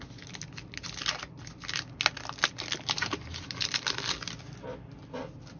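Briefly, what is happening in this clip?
Plastic trading-card top-loader and sleeve being handled: crinkling plastic with a scattered string of small sharp clicks and taps.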